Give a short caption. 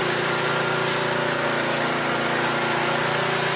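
Pressure washer running steadily, its spray hissing onto a wooden deck.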